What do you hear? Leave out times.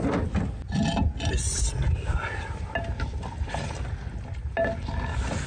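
A few sharp knocks and clinks.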